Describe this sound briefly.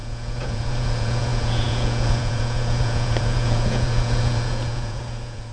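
Desktop computer running as it reboots.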